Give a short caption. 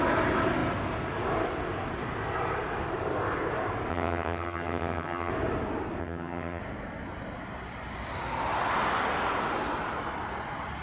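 Jet airliner engines at takeoff power: a steady rush of engine noise with faint whining tones.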